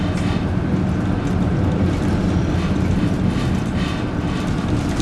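Inside a 1999 NABI 40-LFW low-floor transit bus under way: its Detroit Diesel Series 50 inline-four diesel runs with a steady low drone and road rumble, with a few light rattles from the cabin.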